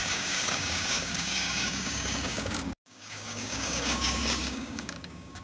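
Electric scale RC rock crawler's drivetrain running, motor and gears whirring, as the truck crawls on a wooden pallet ramp. The sound breaks off for a moment about two and a half seconds in, then resumes with a few sharp knocks near the end before stopping suddenly.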